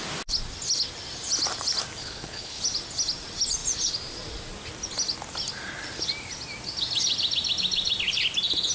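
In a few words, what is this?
bird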